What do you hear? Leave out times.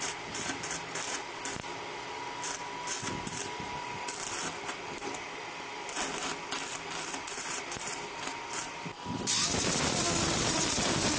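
Stick (arc) welding on steel: the electrode's arc crackles and sizzles irregularly.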